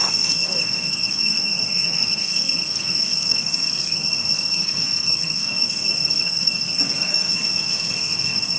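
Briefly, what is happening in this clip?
Insects droning in a steady, high-pitched whine that holds on two pitches without a break.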